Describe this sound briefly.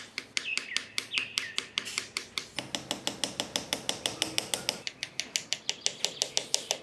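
Small mallet tapping thin sticks down into sand.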